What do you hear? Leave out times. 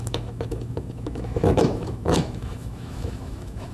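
Steel bolt breaker bars worked in short, quick strokes to snap off the excess bolt ends of a conveyor belt's bolt solid plate fastener splice: scattered metal clicks.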